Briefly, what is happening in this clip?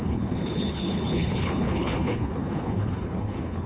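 Low-floor electric tram moving past close by: a steady motor and running hum.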